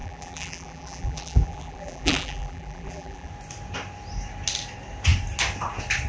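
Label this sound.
monkey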